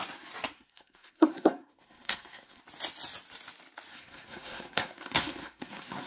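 A utility knife scrapes as it slices through a cardboard mailer. Two sharp knocks come about one and a half seconds in. Then the corrugated cardboard is torn open by hand in a series of short rips.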